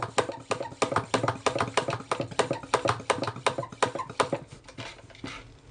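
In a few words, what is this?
pump sprayer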